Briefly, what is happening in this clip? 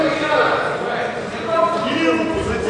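Several voices talking and calling out over one another in a large, echoing sports hall.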